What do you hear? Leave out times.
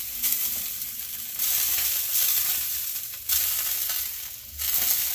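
Brisket drippings sizzling on hot charcoal in an ugly drum smoker.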